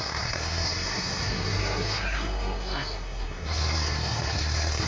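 A steady low engine hum with a steady high-pitched buzz above it. The buzz drops out for about a second and a half past the middle, when a few short chirps come through, and the hum shifts about three and a half seconds in.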